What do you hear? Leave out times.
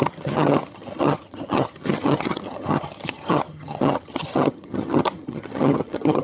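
A person biting and chewing crushed ice close to the microphone.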